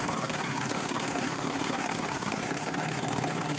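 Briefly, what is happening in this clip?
Junior dragster single-cylinder engines idling steadily.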